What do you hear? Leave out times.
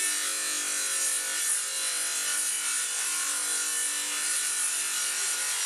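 Table saw ripping a long cut through a large sheet of board: a loud, steady, high-pitched cutting noise.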